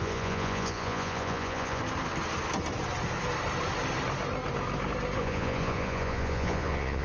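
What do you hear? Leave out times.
Engine of a 1969 M35A2 2½-ton army truck running steadily under load, heard from inside the cab while driving.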